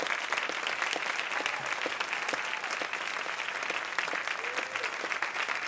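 Theatre audience applauding steadily, a dense patter of many hands clapping, with a few voices calling out over it.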